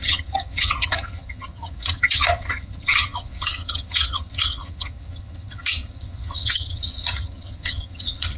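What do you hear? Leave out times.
A person chewing and biting into a sauced chicken drumstick close to the microphone: many quick, irregular clicks and crackles of mouth and meat, over a steady low hum.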